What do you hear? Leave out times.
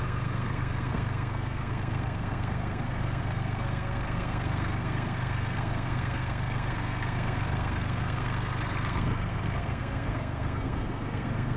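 Compact four-wheel-drive farm tractor's engine running steadily at an even, low speed, a constant hum.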